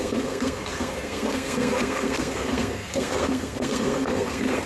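A spoon stirring and scraping masala paste frying in a metal pot, with frequent clicks of the spoon against the pot and a light sizzle.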